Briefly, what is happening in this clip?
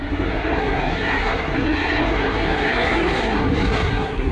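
Ferrari track car's engine accelerating.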